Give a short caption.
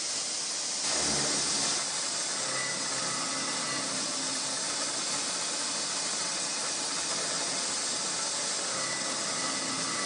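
Milling head of a TOS FUT machining centre cutting a steel Francis turbine runner blade.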